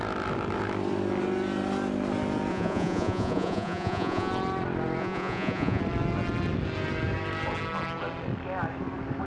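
Classic racing motorcycle engines accelerating past on the circuit, the engine note climbing in pitch in two long sweeps. Near the end the engine sound breaks up and fades.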